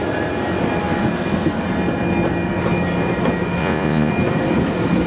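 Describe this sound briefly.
Train running past: steady rail and wheel noise with a clatter of wheels over the track, and a sustained high whine held throughout.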